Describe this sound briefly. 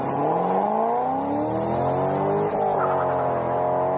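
C5 Corvette Z06's LS6 V8 with longtube headers, stock midpipe and stock titanium axle-back exhaust, accelerating hard away under full throttle. The pitch climbs and drops back with each of three upshifts.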